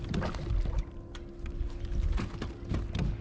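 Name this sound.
birds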